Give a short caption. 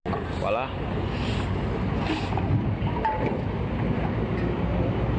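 Street noise with vehicle engines running and voices in the background.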